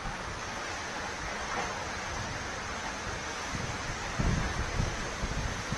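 Typhoon wind and heavy rain: a steady rushing noise, with strong gusts buffeting the microphone about four seconds in.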